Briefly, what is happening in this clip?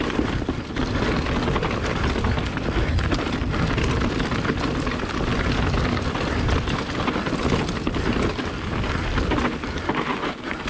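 Wind rushing over the microphone and the steady rolling noise of a Kona Process 153 full-suspension mountain bike's tyres on leaves and rocks during a fast descent, with constant small knocks and rattles from the bike.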